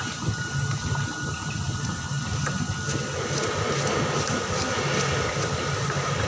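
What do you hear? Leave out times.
Onions (bawang Sumenep) deep-frying in a large wok of oil: a steady sizzle full of irregular small pops and crackles.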